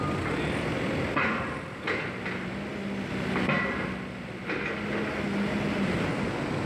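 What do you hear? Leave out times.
Steady, loud industrial machine noise.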